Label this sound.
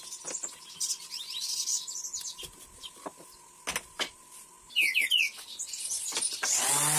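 jigsaw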